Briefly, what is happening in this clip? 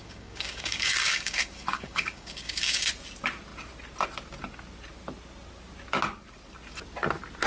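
Lock&Lock plastic lunchbox lids pressed on and their snap-latch flaps clicked shut: a run of sharp plastic clicks and knocks.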